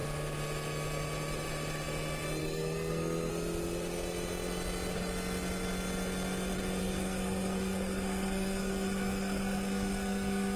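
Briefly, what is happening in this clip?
Kawasaki Z900RS inline-four on its stock exhaust, running at cruising speed.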